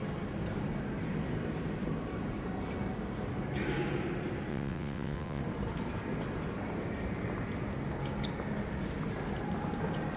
Exchange Arcade, Nottingham, UK - Reverberant atmosphere inside the Exchange Arcade
The oldest shopping mall in Nottingham built in 1929.